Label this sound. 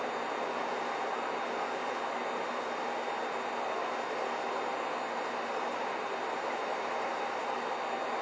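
room tone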